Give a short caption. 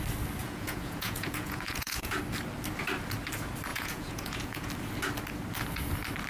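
Clay poker chips clicking together at the table, in irregular clusters of quick clacks as players handle and riffle their stacks.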